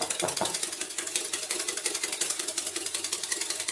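Wire whisk beating eggs with a little milk in a glass mixing bowl: rapid, even clicking of the wires against the glass.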